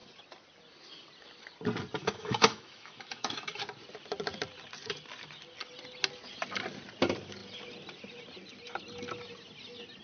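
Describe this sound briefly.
Young quails chirping and cheeping in a pen, many short high calls throughout.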